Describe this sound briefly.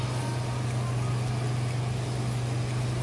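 Small petrol engine of grass-cutting equipment running steadily under load while cutting tall grass.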